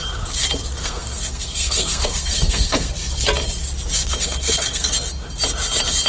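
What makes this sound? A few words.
wire brush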